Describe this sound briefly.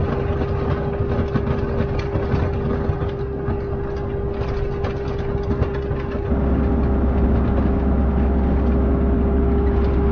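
Kubota MX5400 utility tractor's diesel engine running steadily with a constant whine, while its rear blade scrapes snow and gravel with a scatter of rough scraping clicks.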